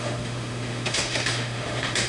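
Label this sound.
socket wrench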